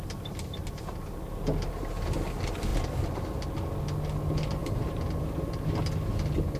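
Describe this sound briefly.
Car engine running while driving.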